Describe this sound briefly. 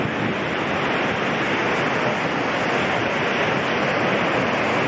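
Steady loud rush of Niagara's Horseshoe Falls close at hand, mixed with wind on the microphone.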